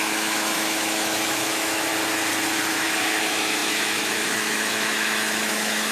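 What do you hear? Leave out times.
Electric concrete scarifier running, its rotating cutter drum chipping old epoxy coating off a concrete floor: a loud, steady grinding noise over the motor's hum.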